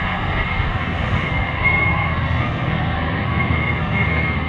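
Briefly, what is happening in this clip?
GE90-115B turbofans of a Boeing 777-300ER running at taxi power: a steady high whine over a low rumble.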